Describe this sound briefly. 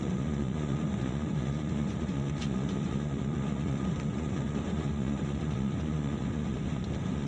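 Airbus A320-family airliner's twin jet engines at takeoff thrust, heard inside the cabin over the wing during the takeoff roll and liftoff: a loud, steady rumble with a faint whine above it.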